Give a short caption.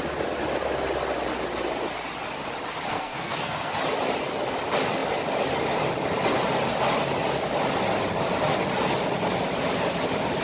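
Motor scooter being ridden at steady speed, its engine hum under a constant rush of wind and road noise.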